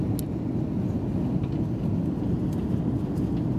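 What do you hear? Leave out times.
Steady low-pitched engine and airflow noise inside the cabin of an Airbus A330 in its climb after takeoff.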